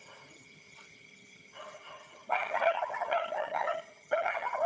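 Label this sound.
dog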